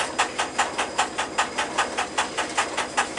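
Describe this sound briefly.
An engine running at idle with a fast, even beat.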